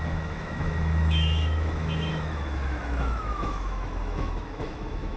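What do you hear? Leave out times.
ScotRail diesel multiple-unit train passing over a level crossing.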